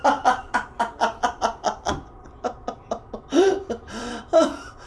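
A man laughing: a quick run of short bursts for about two seconds, then a few slower, drawn-out laughs.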